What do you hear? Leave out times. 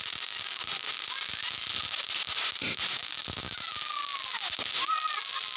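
Fireworks going off: a continuous crackle of sparks and many sharp pops from rockets and firecrackers, with voices calling out over them now and then.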